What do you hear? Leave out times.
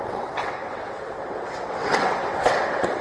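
Ice hockey skates scraping and carving on rink ice, with a few sharp clicks of sticks and puck.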